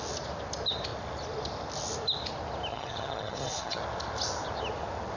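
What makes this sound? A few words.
bird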